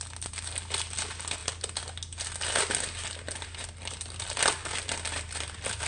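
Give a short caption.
Clear plastic bags of diamond-painting drills crinkling and crackling as they are handled, in dense, irregular crackles.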